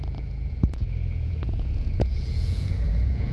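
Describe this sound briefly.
Car engine idling steadily, heard from inside the cabin while stopped in traffic.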